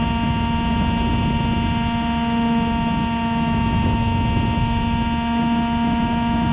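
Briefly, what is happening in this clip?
Model tandem-rotor helicopter in flight, heard from a camera mounted on its airframe: a steady whine of unchanging pitch from the motor and spinning rotors over a rushing of air.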